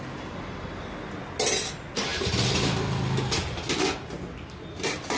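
Stainless steel ladle, thali and bain-marie trays clinking and clattering as food is served, with a sharp metal clink just under two seconds in and another about four seconds in.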